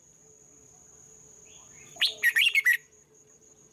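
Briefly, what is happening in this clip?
Red-whiskered bulbul singing.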